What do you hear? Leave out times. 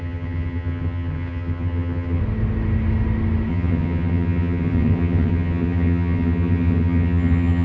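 Turbocharged Mazda MX-5's four-cylinder engine pulling hard at speed.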